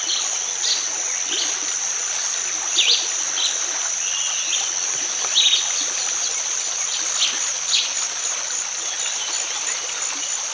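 Shallow rainforest stream running over stones, with a steady high insect drone and a dozen or so brief high chirps scattered through.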